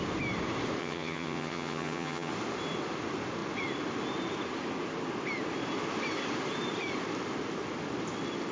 Peten, Guatemala - La Danta nature soundscape